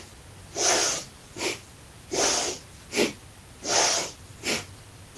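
A woman breathing hard and rhythmically during a quick seated shoulder exercise. In each cycle of about a second and a half there is one longer breath and one short, sharp one.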